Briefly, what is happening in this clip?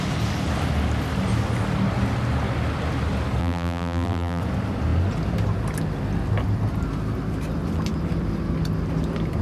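A motorboat's engine running steadily as it moves across the harbour, a low hum over a steady background hiss.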